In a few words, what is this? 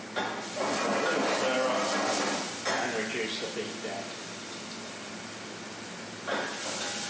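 frying food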